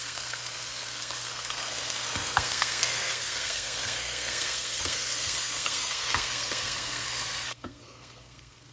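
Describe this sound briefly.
Cabbage and squid sizzling as they stir-fry in a frying pan.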